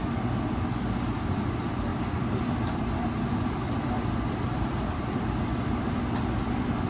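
Steady, loud drone of a commercial kitchen exhaust hood fan running, with a low hum, as chicken breasts cook on a gas charbroiler.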